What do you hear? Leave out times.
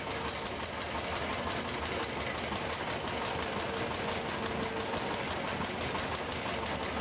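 Volvo EC210B excavator's six-cylinder diesel engine running steadily while the machine digs and swings its loaded bucket, with a steady whine over the engine hum.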